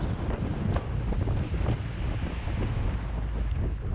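Wind buffeting the microphone on the bow of a moving jet boat, a steady loud rush with the sound of water running past the hull mixed in.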